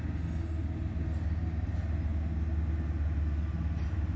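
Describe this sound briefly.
Freight train rolling past: the steady rumble and clatter of cars' wheels on the rails.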